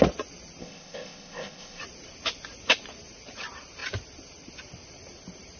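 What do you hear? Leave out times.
Machete blade chopping into a slab of soft, fibrous trunk.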